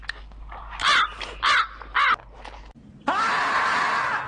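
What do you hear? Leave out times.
People chewing and crunching on raw salad vegetables, with many short crisp crackles over a steady low hum.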